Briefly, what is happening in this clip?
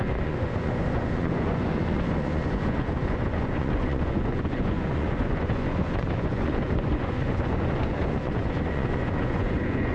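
A 4x4 vehicle under way, giving a steady engine and drive noise with a faint constant whine. Wind noise hits the microphone throughout.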